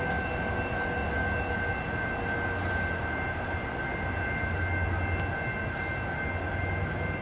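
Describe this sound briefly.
Commuter train with a diesel locomotive pulling away, its low rumble slowly fading, with a steady high-pitched whine held throughout.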